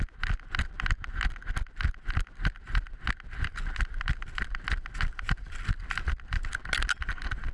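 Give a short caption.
Handling noise from a GoPro camera in its housing, strapped to a running puppy's harness on a cardboard mount: a fast, continuous patter of knocks and rubs as the mount and harness jolt against the dog with every stride.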